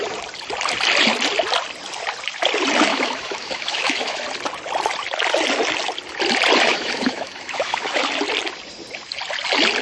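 Water splashing and sloshing as a young laika swims through shallow water. The splashing swells and fades about once every second or two, in time with its paddling.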